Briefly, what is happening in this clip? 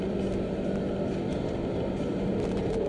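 Subaru Forester's flat-four engine and tyre noise, heard from inside the cabin while driving. The engine note holds steady.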